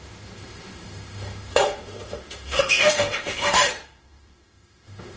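A metal spoon knocking and scraping against a steel cooking pot: a run of clinks and scrapes with a ringing metallic note, starting about two seconds in and stopping about four seconds in, over a low steady hum.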